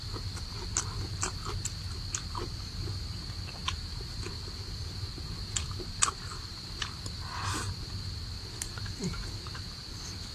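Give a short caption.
Close-up eating sounds: scattered soft clicks and smacks of someone chewing food and taking bites with chopsticks. A steady high-pitched insect drone runs underneath.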